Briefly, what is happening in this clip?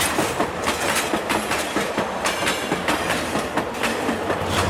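Battery-powered toy Thomas train running on plastic track: a steady rattle of rapid, regular clicks from its motor, gears and wheels.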